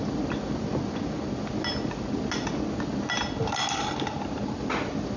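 Ice clinking in a glass with a straw as the drink is handled, with scattered light clinks that are thickest around three to four seconds in.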